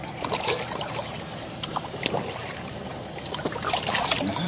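A shoal of tra and basa catfish splashing and slapping at the water's surface, many small irregular splashes over a steady lapping, with a bigger splash about four seconds in as a fish breaks the surface.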